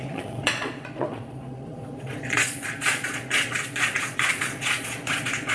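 Hand-twisted spice grinder crunching in quick, even strokes, about three a second, through the second half. A single clink of cutlery on a plate comes under a second in.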